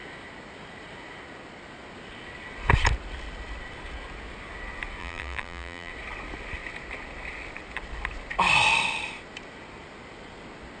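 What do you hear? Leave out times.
Paddling a plastic Hobie fishing kayak: paddle strokes dipping and swishing in the water.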